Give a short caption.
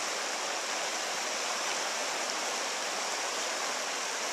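River water rushing through rocky rapids: a steady, unbroken hiss of white water running over stones.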